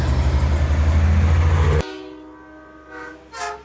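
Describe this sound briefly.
Semi trucks' diesel engines running loudly as the rigs drive past, with their air horns blowing chords of several steady tones.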